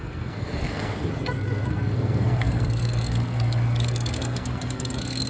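A road vehicle passing, its low engine hum swelling and then fading away. Light clicks and rustling sound over it.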